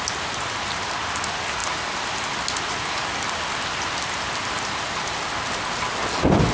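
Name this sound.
thunderstorm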